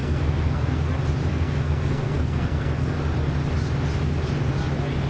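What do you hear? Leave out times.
Cummins ISL9 inline-six diesel of a New Flyer XD40 transit bus running steadily as the bus drives along at speed, heard from inside the passenger cabin with a constant low engine drone and road noise.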